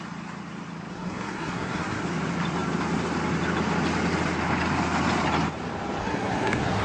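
Steady low rumble of a motor vehicle's engine, slowly growing louder, with a brief dip about five and a half seconds in.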